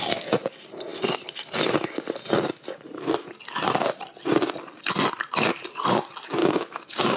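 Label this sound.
ice eating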